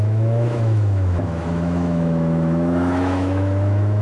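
2006–08 Mazda MX-5 NC Miata's 2.0-litre four-cylinder engine pulling under acceleration, heard from inside the cabin, its pitch slowly rising. About one and a half seconds in it dips briefly as a gear is changed on the 6-speed manual, then pulls again.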